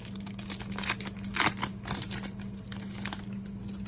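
Wrapper of a 2020 Panini Prestige football card pack crinkling as it is torn open and the cards are slid out, with a cluster of louder crackles about one and a half seconds in. The crinkling dies away after about three and a half seconds.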